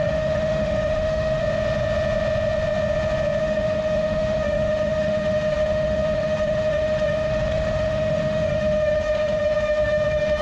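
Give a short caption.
Motors and propellers of a GepRC MOZ-7 long-range FPV quadcopter, heard from its onboard camera, holding a steady cruise: an even whine at one unchanging pitch over a low rush of wind.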